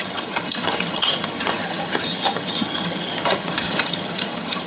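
Light clicks and taps of fingers handling the video cable connector and its tape on the back of a laptop LCD panel, with one sharper click about a second in.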